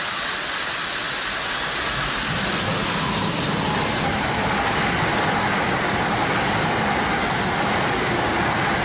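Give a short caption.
Tokaido Shinkansen trains passing at reduced speed for the snow. The running noise of one train.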